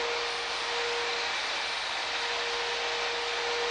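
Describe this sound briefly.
Handheld electric drill-type rotary tool running continuously against a metal sculpture: a constant high whine over a steady grinding hiss.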